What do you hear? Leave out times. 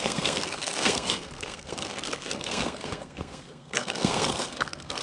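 Plastic zip-top bags of soft plastic fishing lures crinkling and crackling as they are handled and pushed into a backpack.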